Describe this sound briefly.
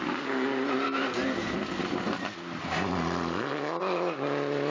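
Rally cars being driven hard on a tarmac stage, the engines revving up and dropping back again and again through gear changes and braking. Several separate passes follow one another, each breaking off abruptly.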